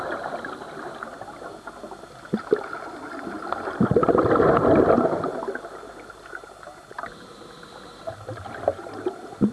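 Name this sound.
scuba bubbles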